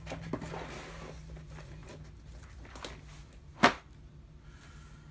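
Small parts and component boxes being handled on a workbench: light scattered clicks and rustles, then one sharp knock about three and a half seconds in, over a steady low hum.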